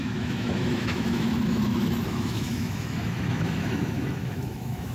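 A train rolling slowly past at close range, a steady low rumble of wheels on rail and running gear, with a locomotive passing close by near the end.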